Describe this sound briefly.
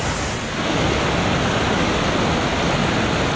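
Steady rushing of a waterfall and its rapids, a dense even roar of water.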